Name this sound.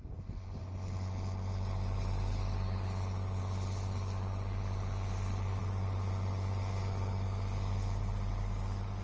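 tractor engine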